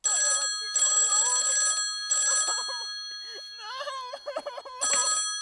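Desk telephone ringing in repeated bursts, a bright multi-tone ring that stops for a moment in the middle and starts again near the end.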